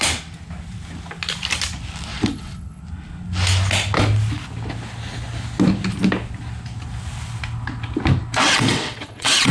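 Cordless staple gun firing several times at irregular intervals, driving staples to fasten wooden shelf strips, with lighter knocks of the wood being handled in between.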